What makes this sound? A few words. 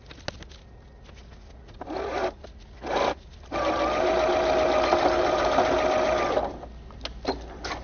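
sewing machine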